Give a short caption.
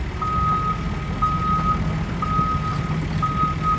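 Hydraulic excavator's diesel engine running steadily while the machine demolishes a building.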